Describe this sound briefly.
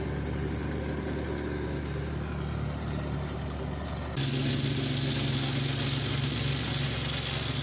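Vibratory plate compactor running steadily, its engine and vibrating plate compacting a layer of backfill.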